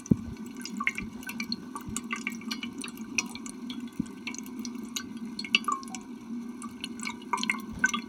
Lake Shore East Park West Water Garden
Recorded on Zomm H4N. Four sounds total; First is standing next to the Side Fountain. Second through fourth are recorded on the Zoom with a home made hydrophone. Second is of the water running over the metal trough. Third is inside the water trickling down. Fourth is the water falling on the rocks.